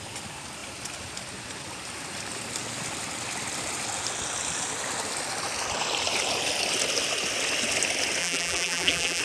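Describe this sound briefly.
Water running down a small, stony, grass-lined channel.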